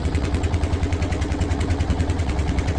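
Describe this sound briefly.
A boat's engine running steadily, with a fast, even pulse and a deep low hum.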